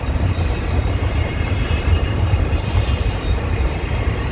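Double-stack intermodal container freight train passing, a steady low rumble of wheels on the rails.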